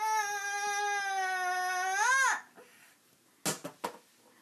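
A young child's long wailing cry on one held pitch, swelling and rising at the end before falling off, followed about a second later by a few sharp knocks.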